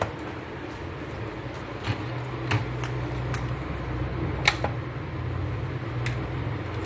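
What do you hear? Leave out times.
Scattered light clicks and taps of an opened LED TV's plastic backlight sheets and parts being handled.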